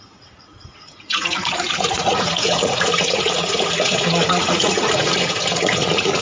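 Water poured from a container into an air cooler's water tank, starting suddenly about a second in and splashing steadily as the tank fills.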